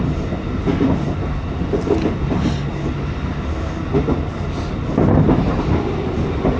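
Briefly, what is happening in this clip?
Tokyo Metro 18000 series electric commuter train running along the line, heard from inside the driver's cab: a steady rumble of wheels on rail, with occasional clicks as the wheels pass over rail joints.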